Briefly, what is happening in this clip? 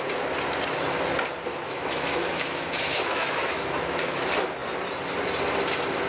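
Hitachi long-reach demolition excavator running steadily while its demolition tool breaks into a building, with repeated cracks and clatters of breaking and falling concrete and rubble.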